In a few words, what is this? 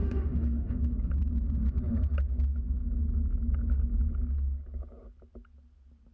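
wind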